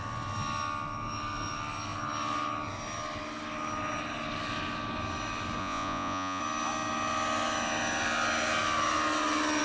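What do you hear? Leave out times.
Large-scale electric RC model of an AgustaWestland EH101 helicopter in flight: steady rotor and drive whine.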